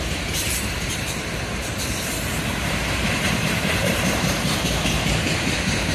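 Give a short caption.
Freight train of autorack cars rolling past.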